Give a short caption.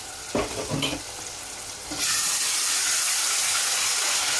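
Chopped onion and tomato frying in oil in a stainless steel saucepan, stirred with a metal spoon. A few light knocks come first.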